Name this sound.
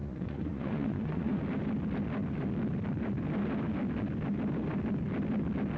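gunfire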